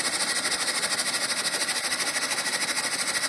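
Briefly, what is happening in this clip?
Small 1940s navy steam engine, an 8 HP unit built to drive a ship's deck-light generator, running with a rapid, even mechanical beat.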